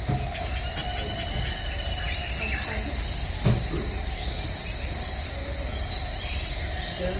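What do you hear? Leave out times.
Outdoor garden ambience: a steady high insect drone.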